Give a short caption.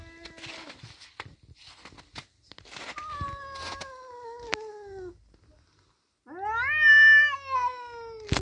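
Two tabby tomcats yowling at each other in a standoff: six long, drawn-out wails, each sliding down in pitch, with short pauses between them.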